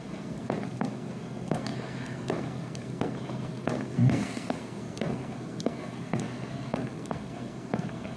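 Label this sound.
pen on whiteboard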